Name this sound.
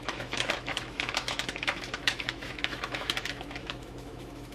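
plastic bag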